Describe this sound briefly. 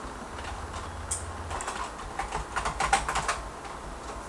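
Typing on a computer keyboard.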